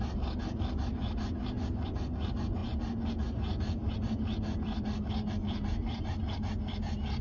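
A dog panting hard with its mouth wide open, quick even breaths at several a second, over the steady low rumble of a moving car's interior.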